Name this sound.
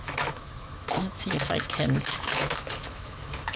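markers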